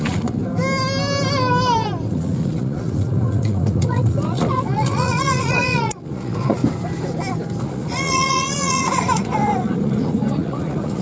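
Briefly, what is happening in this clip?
Airliner cabin during boarding: a steady low hum and passenger murmur.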